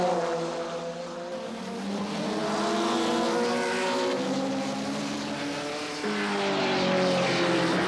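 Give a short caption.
Racing-car engines at full effort, their pitch climbing and dropping again and again as cars accelerate, shift and brake past, several cars at once.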